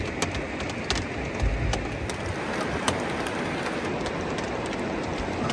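Steady rain hiss, with scattered sharp ticks of drops landing close by, a dozen or so over a few seconds.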